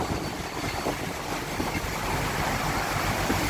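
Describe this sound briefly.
Strong wind buffeting the microphone and rough seas breaking and rushing around a ship's stern, over a low rumble.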